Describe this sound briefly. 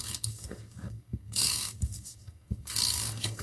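Handheld double-sided tape runner drawn across the back of a piece of white card in about four short strokes.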